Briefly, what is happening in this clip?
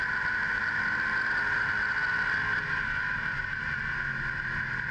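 Modified race car's carbureted V8 running at racing speed, picked up loud on the hood beside the air cleaner. Its pitch swells and sags in slow, repeating cycles as it gets on and off the throttle around the oval.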